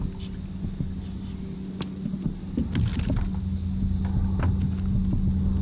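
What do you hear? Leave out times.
A small fish splashing at the water's surface beside a kayak as it is reeled in, with scattered clicks and knocks of the fishing gear being handled. A steady low hum runs underneath.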